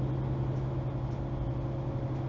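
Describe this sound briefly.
Mercedes-Benz O530 Citaro Facelift articulated bus heard from inside the passenger cabin while under way.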